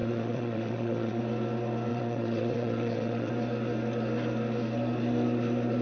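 Grizzly variable-speed wood lathe running at about 690 rpm with a foam blank mounted: a steady motor hum that does not change.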